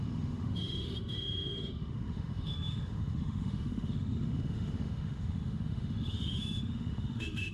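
Dense road traffic, mostly motorcycles and scooters with some cars and auto-rickshaws, engines running steadily as they pass. Two horn honks about half a second in, and short horn beeps near the end.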